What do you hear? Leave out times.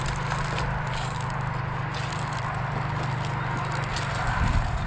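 Small one-row push corn planter rolling over hard, lumpy soil, with scattered clicks and knocks from its wheels and seed mechanism, over a steady low hum.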